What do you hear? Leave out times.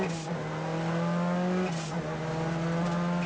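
Ford Sierra Cosworth's turbocharged four-cylinder engine at full rally-stage pace, heard from inside the cabin. Its revs climb and drop over and over with gear changes and lifts, and short sharp cracks come every so often.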